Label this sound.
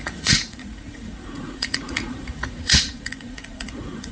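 lighter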